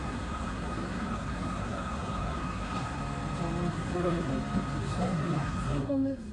Radiotherapy session. Machinery and lasers.
South Yorkshire, UK, 14 May 2003